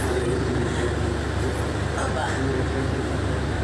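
Steady low background hum, with a couple of brief faint snatches of speech.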